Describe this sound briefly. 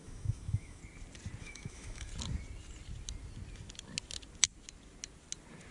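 Metal climbing hardware (carabiners and rope devices) clicking and clinking as gloved hands handle the climbing system.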